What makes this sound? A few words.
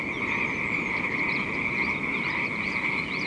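frog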